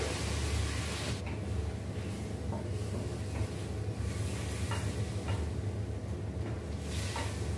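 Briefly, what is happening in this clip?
Raw chicken pieces sizzling in a stainless steel wok, stirred with a spatula that scrapes and taps the pan now and then.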